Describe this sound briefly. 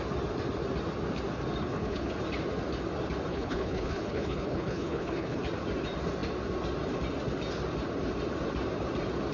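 Loaded sugarcane bins of a narrow-gauge cane train rolling past in a steady rumble, with the clickety-clack of wheels over rail joints and scattered metallic clicks.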